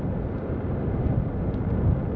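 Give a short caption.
Wind rumbling over the microphone of a moped rider on the move, a steady roar of road and wind noise.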